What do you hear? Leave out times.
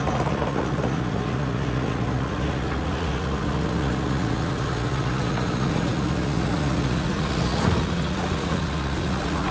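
Cat 302.5 mini excavator's 17 kW diesel engine running steadily while the machine slews and swings its boom, with short whining tones from the hydraulics coming and going. A few knocks from the swinging bucket and attachment.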